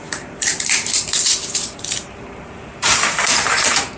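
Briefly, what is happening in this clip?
Dry eggshells being crushed by hand and dropped into a food-recycler bucket: irregular clusters of brittle cracks and clicks, with short pauses between handfuls.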